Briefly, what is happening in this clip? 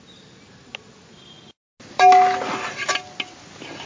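A metal utensil clanking against a large metal cooking pot, about five sharp strikes, each with a brief metallic ring.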